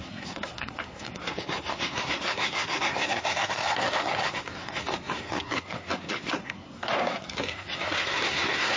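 Baked empanadas being stirred and tossed in cinnamon sugar in a plastic bowl: quick rattling knocks of the pastries against the bowl and each other, then, from about six and a half seconds in, a steady scraping rustle as the bowl is shaken.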